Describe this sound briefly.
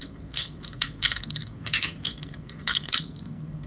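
Ice cubes clicking and clinking as they are scraped against a ceramic saucer and knocked together in the hands: irregular sharp clicks throughout.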